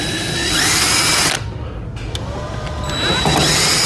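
Cordless drill/driver backing out two long screws that hold the heater's fan and heating element to its sheet-metal base, the motor whining and rising in pitch as it spins up. It runs, stops abruptly about one and a half seconds in, then starts again about three seconds in for the second screw.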